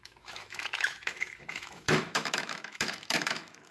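A plastic hardware bag crinkling as it is handled and emptied, with small stainless steel screws and fittings clattering onto a hard plastic boat hull: a run of sharp clicks and rattles.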